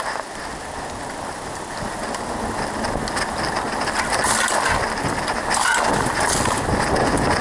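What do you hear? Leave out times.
Bicycle rolling over a rough dirt track.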